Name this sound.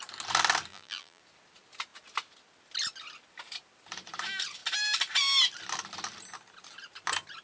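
hoist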